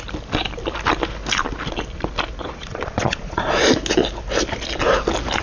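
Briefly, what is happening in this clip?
Close-miked mukbang eating of braised fatty pork: wet chewing, biting and lip-smacking noises.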